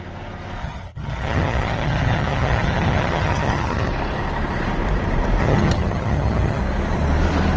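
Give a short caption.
Steady noise of heavy machinery in a log yard: a diesel engine idling under a rail-mounted tower crane as it unloads a log truck with its grapple.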